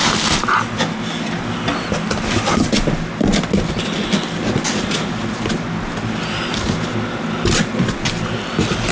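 Plastic packaging rustling as it is handled, then scattered clicks and knocks of parts being moved about, the sharpest about three and a half seconds in.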